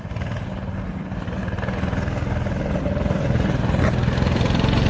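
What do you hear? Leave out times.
Small 196cc single-cylinder four-stroke go-kart engine running under throttle, its pitch rising and falling as the kart accelerates and slows.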